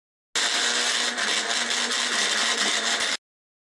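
Small electric blender running for about three seconds, blending a fruit smoothie; loud enough that a child covers her ears. It starts and cuts off abruptly.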